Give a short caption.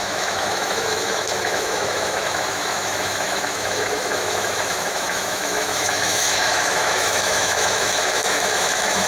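Batter-coated raw plantain slices deep-frying in hot oil in an iron kadai.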